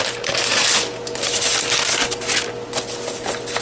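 Tissue paper rustling and crinkling in irregular bursts as it is lifted and folded back inside a gift box.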